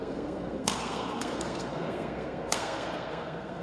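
Badminton rackets striking the shuttlecock in a rally: two sharp hits about two seconds apart, with a few fainter clicks between, over the steady noise of a sports hall.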